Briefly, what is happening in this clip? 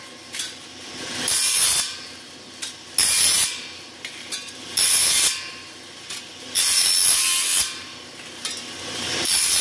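Table saw blade cutting thin aluminium boat-hull sheet. Two long continuous cuts come first.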